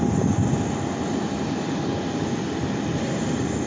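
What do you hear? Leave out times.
Boeing 737 MAX jet engines (CFM LEAP-1B turbofans) at takeoff power, heard from a distance as a steady low crackling rumble with a thin steady tone above it.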